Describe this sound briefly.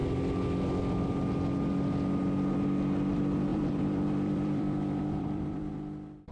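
Outboard motor of a fishing boat under way.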